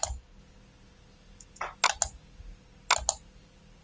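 Computer mouse button clicks: three quick pairs of sharp clicks about a second apart, over near silence.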